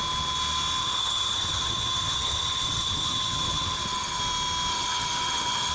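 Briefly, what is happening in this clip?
WLToys V912 RC helicopter's electric motor and rotor running in flight, heard from a camera mounted on the helicopter.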